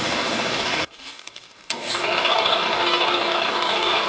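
Electric air compressor pump running with a fast, even mechanical chatter. It stops about half a second in, then a compressor starts again about a second later with a steady motor hum and keeps running.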